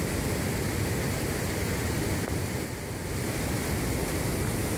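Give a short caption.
Murrumbidgee River rushing over rock rapids.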